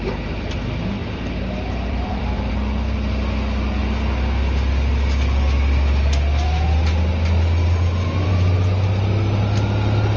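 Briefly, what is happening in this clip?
2007 Orion VII hybrid bus, Cummins ISB diesel with BAE Systems HybriDrive, running with a steady low hum and a few short clicks and hisses.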